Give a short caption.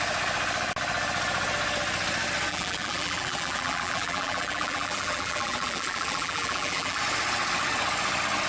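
Small engine of a walk-behind power tiller running steadily under load as its rotary tines work the soil.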